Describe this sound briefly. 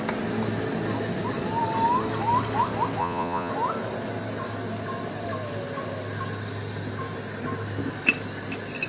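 Crickets chirping in a steady, pulsing high trill.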